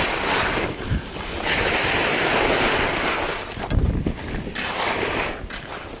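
Skis hissing and scraping over firm snow during a downhill run, swelling into a long loud scrape about two seconds in, with wind buffeting the microphone.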